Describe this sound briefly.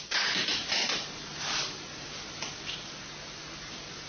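A few short knocks and rustles of someone handling things close by in a small tiled room.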